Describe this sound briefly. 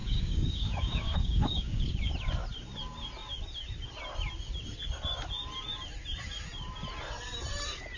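Chickens clucking and calling.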